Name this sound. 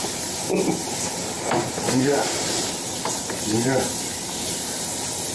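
voice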